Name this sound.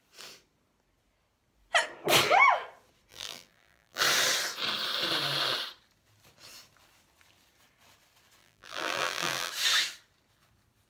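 sneeze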